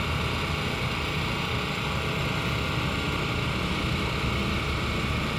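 A vehicle engine running steadily under an even, constant hiss.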